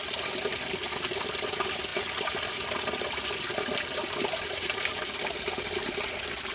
Berkeley - stream above the Woodbridge trail running into a Strawberry creek
stream above a Woodbridge trail running into a Strawberry creek
Alameda County, California, United States of America, 25 March 2010